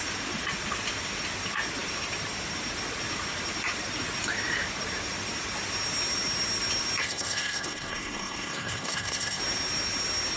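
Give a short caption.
Steady 10 kHz test tone played back from a test tape on a Pioneer CT-W205R cassette deck.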